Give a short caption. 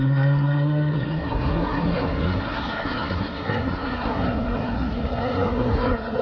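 Twin turbofan engines of a QantasLink Embraer E190 on landing approach.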